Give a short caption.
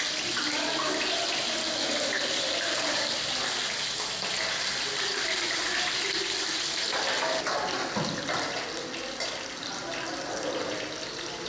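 Pieces of food deep-frying in a pan of hot oil: a steady sizzling hiss, with a metal spatula and tongs now and then knocking against the pan.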